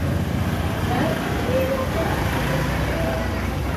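A vehicle engine's low, steady rumble in the background, with faint voices.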